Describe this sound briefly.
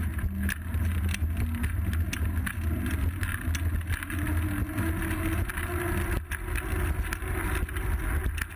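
Steady deep rumble of wind and road vibration picked up by a GoPro Hero 2 on the seat post of a moving bicycle, with an occasional sharp knock from a bump in the road.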